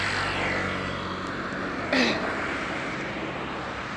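Road traffic on a highway: cars and motorcycles driving past, their engine and tyre noise running steadily. About two seconds in comes a brief, sharp sound that falls quickly in pitch.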